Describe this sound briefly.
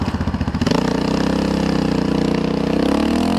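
Off-road vehicle engine running under way, its pitch rising and falling again and again as the throttle is worked.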